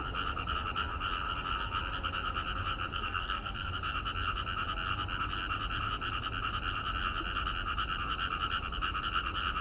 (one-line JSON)
{"title": "zhuwei, Tamsui Dist., New Taipei City - Frog chirping", "date": "2012-04-19 19:45:00", "description": "Frog calls, garbage truck arrived, traffic sound\nSony PCM D50", "latitude": "25.14", "longitude": "121.46", "altitude": "4", "timezone": "Asia/Taipei"}